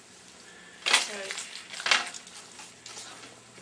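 Mostly speech: a voice says "alright", with another short vocal sound about a second later, over a steady low electrical hum.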